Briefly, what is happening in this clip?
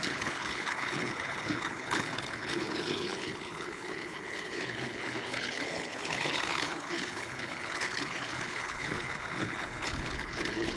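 Battery-powered Trackmaster James toy engine running along plastic track: its small motor and gearbox whir steadily, with scattered light clicks.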